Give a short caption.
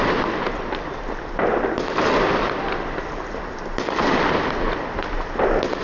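Aerial fireworks going off again and again.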